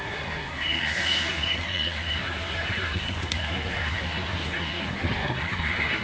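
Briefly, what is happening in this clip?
Amtrak passenger train's stainless-steel cars passing close by, wheels running on the rails with a continuous rush of noise that eases off slowly as the train draws away.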